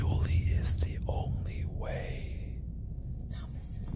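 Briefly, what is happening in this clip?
Hushed, whispered speech over a low, steady rumble like that of a car cabin on the move.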